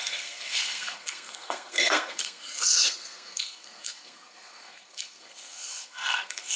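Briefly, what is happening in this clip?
Close-miked eating sounds: a metal fork clicking and scraping on a small plate, with chewing of spicy instant noodles. The clicks and smacks come at irregular moments.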